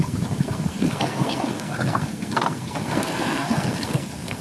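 Water washing and lapping along the hull of a small sailboat under way, over a low rumble, with one short knock about two and a half seconds in.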